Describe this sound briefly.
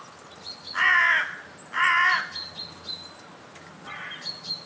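Wild birds calling.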